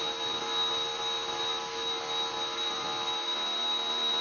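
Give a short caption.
A steady electric machine hum with a high-pitched whine, holding an even level throughout.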